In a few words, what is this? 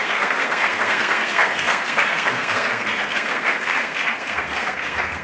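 applause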